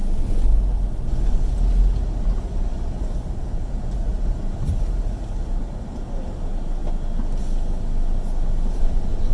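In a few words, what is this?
car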